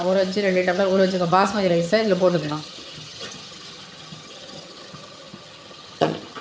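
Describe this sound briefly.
Metal ladle knocking and scraping against the inside of a pressure cooker while stirring prawn masala, over a faint steady sizzle of the masala frying.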